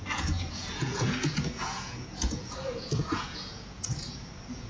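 Typing on a computer keyboard: irregular key clicks in short spurts.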